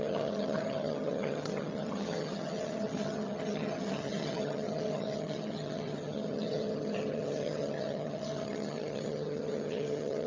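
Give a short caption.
Industrial ultrasonic cold-fog humidifier running with a steady hum made of several steady tones over a faint hiss.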